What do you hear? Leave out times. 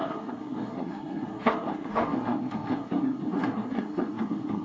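Irregular clanks and knocks of aluminium Medium Girder Bridge components being carried, dropped into place and pinned.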